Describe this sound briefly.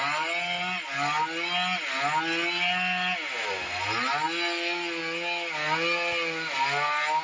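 Stihl two-stroke chainsaw running at full throttle while cutting into a large trembesi (rain tree) log. The engine pitch sags as the chain bites and recovers several times.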